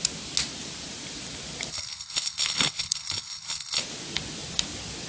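Sparse small metallic clicks of a lock pick working the pin tumblers inside a brass Keyosk 77/40 padlock under light tension, about six in all, the loudest about half a second in. Right after, the picker thinks the second pin may have set.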